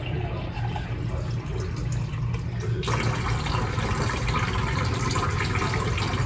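Water being poured for cooking rice, an even splashing hiss that starts about three seconds in and keeps going, over a low steady hum.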